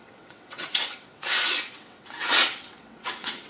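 A sheet of paper being sliced by the edge of a Condor El Salvador machete, the blade drawn from the tip along the edge in a paper cut test of its sharpness: about four short, crisp slicing rasps, each under a second apart.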